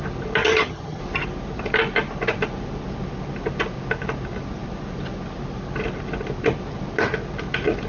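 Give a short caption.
Small LEGO Technic plastic parts clicking and snapping together as they are fitted by hand: scattered, irregular clicks, a few sharper than the rest.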